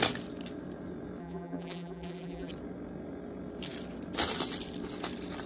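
Costume jewelry clinking and rattling as hands rummage through a pile of beaded necklaces, chains and bracelets. There is a loud burst at the start, a few single clicks, then more rattling about three and a half to four and a half seconds in.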